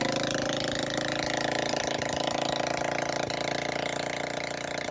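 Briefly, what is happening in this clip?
CNG auto rickshaw engine with a freshly fitted head gasket being cranked in quickening pulses.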